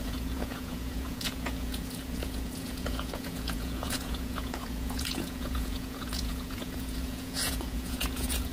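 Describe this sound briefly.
Close-miked chewing and mouth sounds of a person eating chicken hamonado (sweet braised chicken) by hand, with irregular sharp wet clicks. A steady low hum runs underneath.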